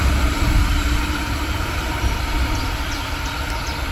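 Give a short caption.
DB Class 642 (Siemens Desiro) diesel railcar running away down the line.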